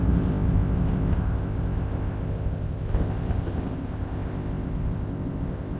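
Steady low rumble of airflow buffeting the microphone in flight.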